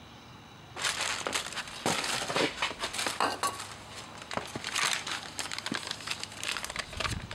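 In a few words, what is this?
plastic bag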